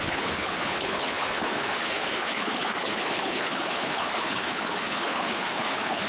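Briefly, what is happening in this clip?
Steady downpour of rain: an even hiss with faint scattered drop ticks.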